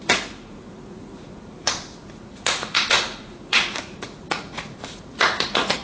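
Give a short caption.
Bare hands and forearms slapping against each other in quick, irregular clusters of sharp smacks, separated by short pauses.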